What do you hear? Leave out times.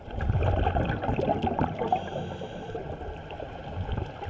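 Scuba diver breathing through a regulator underwater. Each breath is a short hiss on the inhale.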